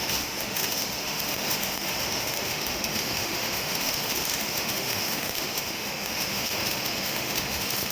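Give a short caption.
Stick (shielded metal arc) welding: the arc crackles and sizzles steadily, without a break, as the electrode burns along a vertical seam in steel plate.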